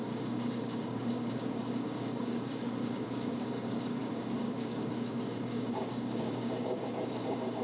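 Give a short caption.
Grizzly G4000 9x20 metal lathe running steadily under power, its spindle turning a brass rod while a tool held in the quick change tool post cuts it.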